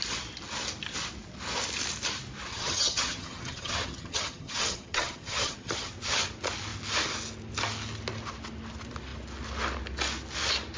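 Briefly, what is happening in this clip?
A wet, soap-lathered foam sponge squeezed and kneaded by hand.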